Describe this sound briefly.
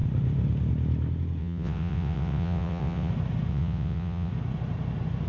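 Subaru WRX STIs with turbocharged flat-four engines rumbling as they drive slowly past at low revs.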